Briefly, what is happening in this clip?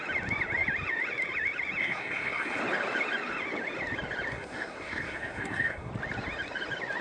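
Spinning reel being cranked steadily, a continuous whirr from its gears and line.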